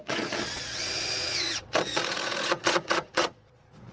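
DeWalt cordless drill/driver driving screws into a deck skirt board. The motor runs in several spurts: a longer steady whine that spins up and winds down about a second in, then a few short trigger bursts before it stops.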